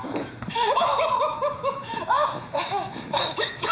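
Plush laughing-monkey toy's recorded laugh playing from its voice box, a rapid run of repeated 'ha-ha' syllables.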